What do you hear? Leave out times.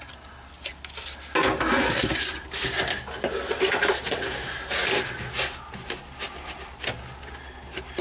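Cardboard template being handled and pushed into a sheet-metal cab floor opening, scraping and rubbing against the metal with irregular rustles and small knocks.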